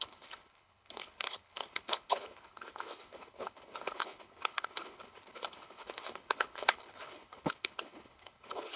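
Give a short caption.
Sheet of paper crinkling and crackling as it is folded and creased by hand into a paper airplane.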